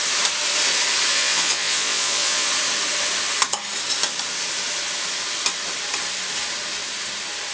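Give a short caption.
Chopped onions, celery and green peppers sizzling as they fry in a stainless steel pot, stirred with a metal spoon that knocks lightly against the pot now and then.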